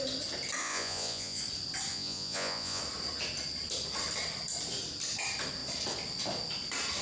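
Spoons and forks clinking and scraping on ceramic plates now and then during a noodle meal, over a steady high chirring of crickets.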